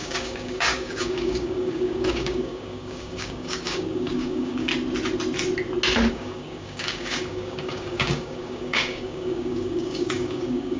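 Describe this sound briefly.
Kitchen knife cutting a red bell pepper on a plastic cutting board: scattered taps and scrapes of the blade against the board.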